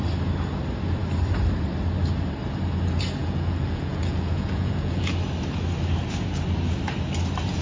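Steady low rumble of vehicle traffic, with a few faint clicks of hand tools.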